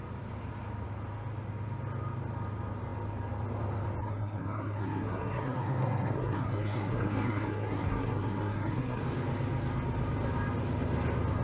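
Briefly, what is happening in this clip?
Diesel locomotives of a Union Pacific freight train approaching, their engines running with a steady low drone that grows gradually louder as they draw near.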